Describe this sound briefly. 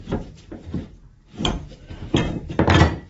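A rag wiping hot solder off copper pipes: about a dozen irregular rubbing and scuffing strokes with light knocks, some of them in quick pairs.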